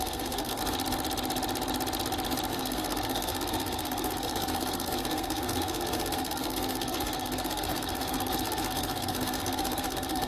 movie projector-02
The sound from our 8mm movie projector, Eumig M, was recorded while showing a film. The sound was recorded rather close (½ m) to the mid of the projector in a well-damped room with a Zoom H4 stereo recorder, mounted on a three-pod.
8mm, film, hobby, movie, projector